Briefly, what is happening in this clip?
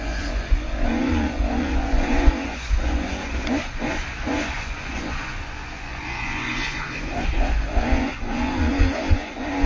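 Two-stroke KTM 300 dirt bike engine revving up and down again and again under hard riding, with an uneven low rumble underneath.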